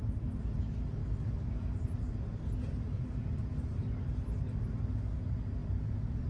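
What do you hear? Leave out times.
Steady low engine drone of a high-speed passenger ferry under way, heard from inside the cabin, with a constant hum running through it.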